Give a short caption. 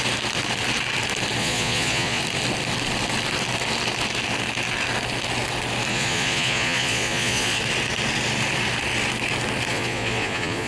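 N scale model train passing at close range: its small wheels rattle on the track with many tiny clicks, building up, peaking as the cars go by and fading away. A steady low hum runs underneath.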